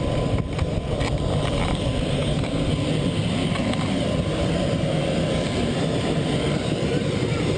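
Helicopter engine and rotor running steadily, a loud constant mechanical noise.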